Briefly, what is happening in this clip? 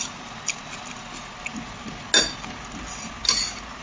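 Mukbang eating.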